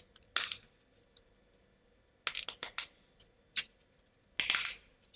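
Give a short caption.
Laser-cut plywood model-kit parts being handled and pressed into place: a string of dry wooden clicks and knocks at irregular intervals, about seven of them louder and sharper than the rest.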